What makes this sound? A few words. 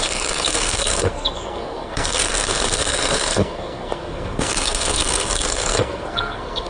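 welder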